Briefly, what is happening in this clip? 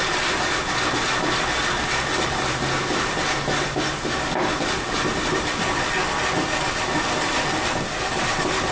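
Stainless steel milk jug of frothed milk being slid and swirled on the countertop.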